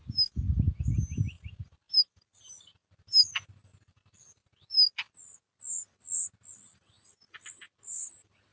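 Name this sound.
nestling birds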